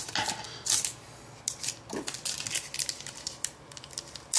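Foil trading-card pack wrapper torn open and crinkled as the cards are pulled out: scattered short crinkles and clicks, with one louder brief crackle near the end.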